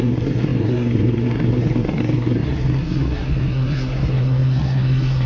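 Westland 30 helicopter running on the ground, its main rotor and turbine engines making a loud, steady low tone that grows slightly stronger in the second half.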